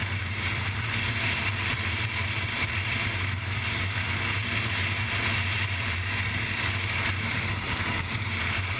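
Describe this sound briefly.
MTO Sport gyroplane's engine and pusher propeller running steadily, with rushing wind, heard from a camera dangling loose beneath the tail on its safety strap.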